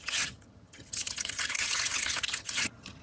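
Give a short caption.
Slime squeezed, stretched and poked by hand close to the microphone, in several separate takes: squelching with quick crackling and popping of trapped air bubbles.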